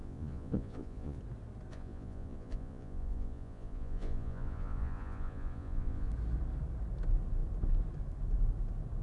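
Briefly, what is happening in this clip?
Car driving on wet town streets, heard from inside the cabin: a steady low rumble of engine and tyre noise, with a few faint clicks.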